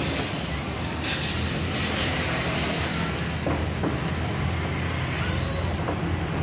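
Steady low mechanical hum, with two short metallic clicks about three and a half seconds in as the front shock absorber strut is handled in the wheel well.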